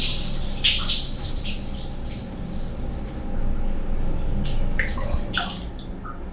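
Water poured from a handled plastic bath pail over a person's shoulder, splashing onto skin and the tiled floor. The splashing is heaviest at the start, eases, and comes back about three and a half seconds in, with scattered drips and small splashes between.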